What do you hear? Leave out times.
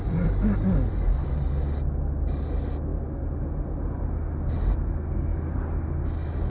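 Car engine and road noise heard from inside the cabin.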